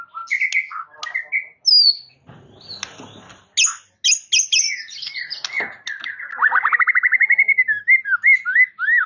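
White-rumped shama (murai batu) singing: a varied run of clear whistled notes and quick high slides, with a fast trill of rapidly repeated notes about two thirds of the way in, ending in a few looping whistles.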